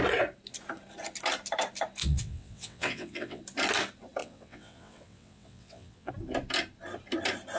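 Scattered light clicks and small clatters of the presser foot and its lever being handled on a Singer C5205 sewing machine, as the foot is being taken off to fit a blind-hem foot. A short low rumble comes about two seconds in.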